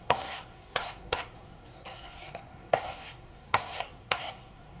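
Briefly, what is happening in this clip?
Chopped vegetables tipped from a plate into a glass bowl, with irregular sharp clinks and taps of plate and utensil against the glass.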